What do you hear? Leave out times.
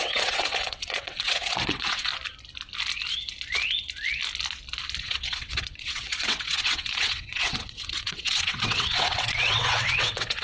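Plastic wrapping on board-game punchboard sheets crinkling and rustling as it is handled and pulled open.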